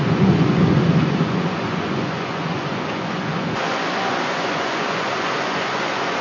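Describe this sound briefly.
Torrential typhoon rain pouring in a steady hiss.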